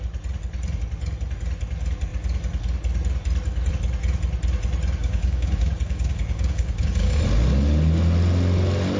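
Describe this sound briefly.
Air-cooled VW Type 1 flat-four (90.5 x 78.5 mm, about 2 litres, Weber 48 IDA carburetion, W130 camshaft) running through a Sebring-style exhaust.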